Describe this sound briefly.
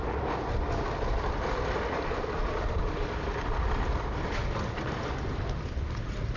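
A steady low mechanical rumble.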